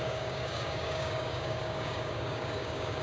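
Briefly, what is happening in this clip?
Several Union Pacific diesel-electric locomotives heading a double-stack container train.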